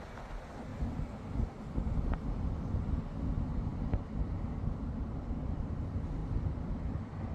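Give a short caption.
Highway traffic noise heard from a car in slow traffic, with a car-carrier truck running right alongside.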